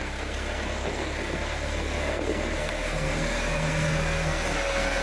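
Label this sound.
tractor engine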